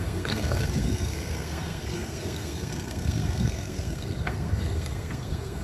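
Steady low rumble of a ride along a wet paved road, road and wind noise from the moving vehicle, with a few faint clicks.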